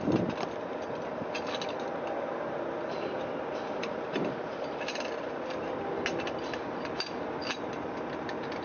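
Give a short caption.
Scattered metal clinks and scrapes of a stainless steel lockout plate being fitted into a water valve box, over a steady mechanical hum.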